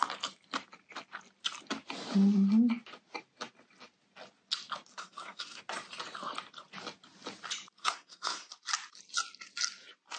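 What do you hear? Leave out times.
Close-miked eating: crisp crunching bites and wet chewing of raw vegetables and squid, as a rapid run of short crackles.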